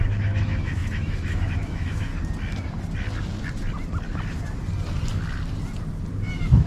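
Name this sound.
duck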